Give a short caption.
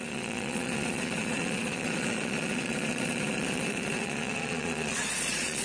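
Motorcycle engine idling steadily.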